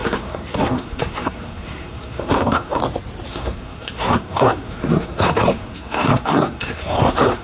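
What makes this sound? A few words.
digging tool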